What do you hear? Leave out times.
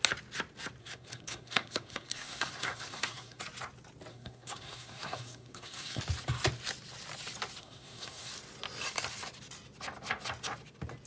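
Paper pages of a book being handled and turned, giving crisp, scratchy rustling in quick runs of small crackles.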